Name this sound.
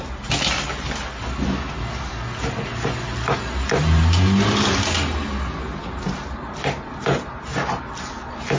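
fork and bowl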